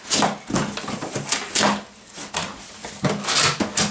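Large cardboard boxes being handled and opened: irregular scrapes, rustles and knocks of cardboard, loudest about two seconds in and again near the end.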